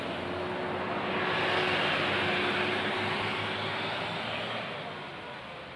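A motor vehicle passing on the road: its engine and tyre noise swells to a peak about one and a half seconds in, then fades away.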